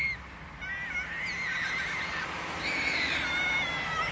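A child's high-pitched, wavering squeal held for several seconds, with a low rumble underneath.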